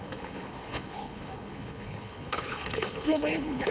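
Metal ladle knocking against a large aluminium cooking pot: one sharp knock about two and a half seconds in, then a few lighter clicks, over a quiet steady background.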